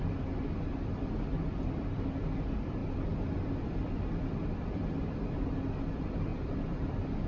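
Steady airliner flight-deck noise on final approach, just past the decision-height callout: an even rumble of engines and airflow with a constant low hum.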